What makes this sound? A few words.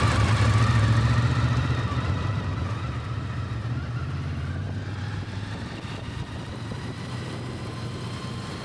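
motorcycle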